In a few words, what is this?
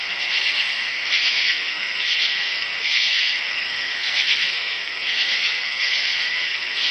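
insects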